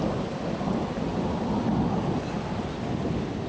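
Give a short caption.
Steady hiss of rain.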